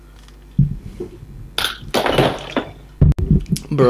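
A plastic drink bottle being handled: a knock about a second in, crackling plastic through the middle, then two sharp, loud knocks near the end.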